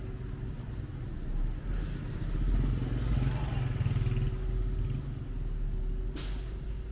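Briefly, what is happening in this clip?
Street traffic.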